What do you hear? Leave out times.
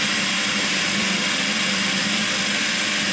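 Electric food processor motor running steadily under load, its mixing attachment working minced meat, onion and bread into sausage meat.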